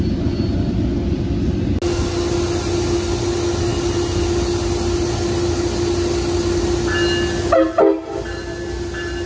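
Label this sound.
locomotive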